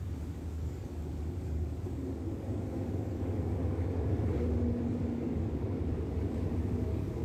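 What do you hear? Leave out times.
Diesel-hauled passenger train rolling in along the platform and coming to a stand, with heavy rain falling throughout.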